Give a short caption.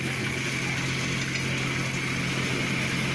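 Steady roar of a gas burner at full flame under a wok, running without a break, with a low steady hum underneath.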